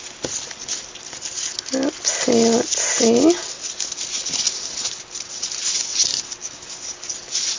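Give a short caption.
Ribbon rustling and sliding through the fingers as a bow is tied by hand, with small soft scratches and clicks of the ribbon against the card.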